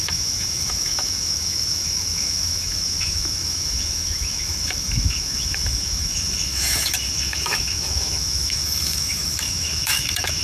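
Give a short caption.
A steady high-pitched drone of insects.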